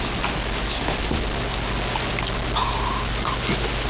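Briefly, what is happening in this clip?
Beagle playfully mouthing a person's hand: soft scattered rustles of fur and skin with small mouth clicks, over a faint steady low hum.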